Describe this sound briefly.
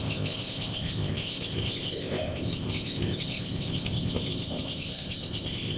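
Many lovebirds singing at once in a continuous, high, rapid chattering trill, with a low murmur of a crowd beneath.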